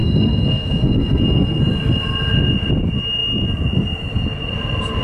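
Freight train's intermodal cars rolling past, their wheels squealing in a steady high tone over a low rumble.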